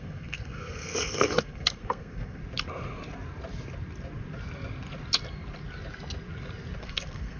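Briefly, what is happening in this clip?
A person eating noodles from a bowl.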